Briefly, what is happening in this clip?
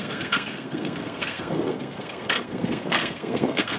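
Bicycles rolling over a rough, patched road: a steady rattling rumble from tyres and frames, broken by several sharp knocks and clatters as the bikes jolt over bumps.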